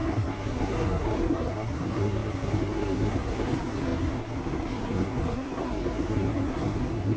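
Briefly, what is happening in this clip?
Steady rumble and rattle of a moving passenger train, heard from inside a third-class coach, with a low running hum under it.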